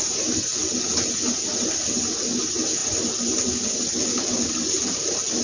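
Ground beef frying in a pan: a steady sizzle with a few small pops.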